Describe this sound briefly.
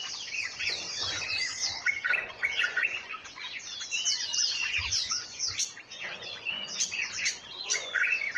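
A group of small songbirds chirping and singing without a break, many quick high calls overlapping one another.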